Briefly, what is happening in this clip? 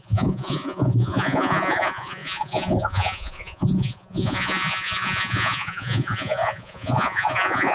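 Tap water running and splashing into a stainless-steel sink as a metal cooking pot is rinsed and emptied, with irregular knocks of the pot against the sink.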